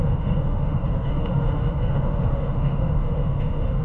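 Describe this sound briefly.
Steady wind buffeting and road rumble on the microphone of a camera mounted on a moving bicycle, a continuous low roar.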